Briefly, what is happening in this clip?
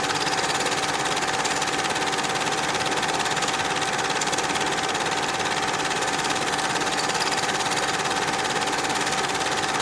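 8mm film projector running: a steady mechanical whir with a constant tone in it and no change in level.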